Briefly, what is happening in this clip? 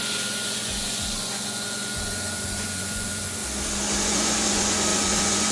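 Carpet-cleaning extraction wand hissing as it sprays and sucks water back out of the carpet, in several louder surges as it is pushed and pulled across, over a steady machine hum.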